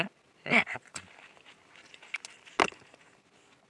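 A short laugh in the first second, then a single sharp crunch about three seconds in as a Ritz cracker topped with spray cheese is bitten, with small mouth clicks around it.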